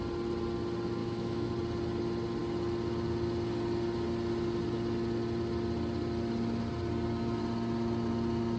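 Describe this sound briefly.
Hydraulic metal baler's power unit, an electric motor driving its hydraulic pumps, running with a steady hum of several even tones.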